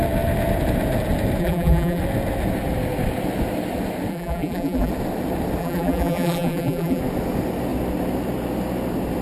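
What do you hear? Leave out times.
Wind rushing over the microphone of a camera on a bicycle descending fast on asphalt, with the steady engine hum of a truck driving just ahead. There are a few short knocks along the way.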